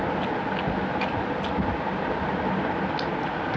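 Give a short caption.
A person eating rice and mutton curry by hand: small, irregular wet clicks of chewing and lip-smacking, with fingers working the food on a steel plate, over a steady hiss.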